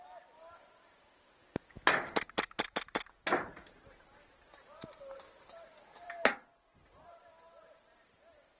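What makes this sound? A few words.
airsoft pistol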